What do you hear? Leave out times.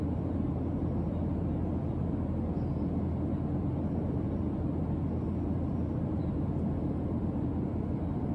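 Steady cabin noise of a Boeing 737-700 in cruise: a constant low rush of airflow and CFM56-7B engine noise, unchanging throughout.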